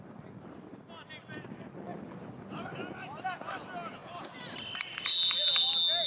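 A referee's whistle blown once near the end: one loud, steady, shrill note held for about a second and a half, just after a few sharp clicks. Players' voices shout before it.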